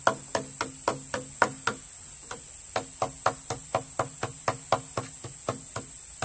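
Rapid, even knocking strokes of a tool on bamboo or wood, about four a second with a brief pause about two seconds in, each knock ringing briefly. A steady high insect drone, typical of jungle cicadas or crickets, runs underneath.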